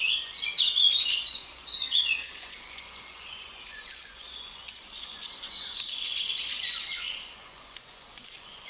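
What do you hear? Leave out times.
Birds chirping and singing in several bouts of quick, high notes, with quieter gaps between them, over faint outdoor background noise.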